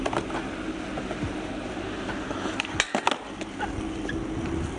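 Skateboard wheels rolling on concrete with a steady rumble, broken by a few clacks. About three seconds in, a sharp pop is followed by a moment with no rolling sound and then a landing clack, as of a trick being popped and landed.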